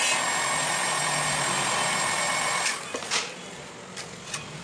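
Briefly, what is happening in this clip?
Handheld heat gun blowing hot air onto a smartphone's screen to soften the display adhesive.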